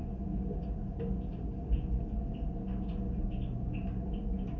sunny day, snow is melting on the roof, geophone on rain pipe